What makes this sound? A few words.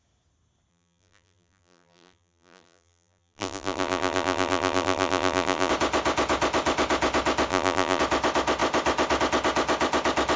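machine gun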